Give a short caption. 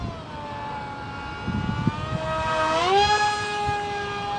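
Tiny 8 mm electric motor of a micro foam RC delta wing, direct-driving its propeller, whining at a high pitch that rises and falls again and again as the throttle is worked in flight.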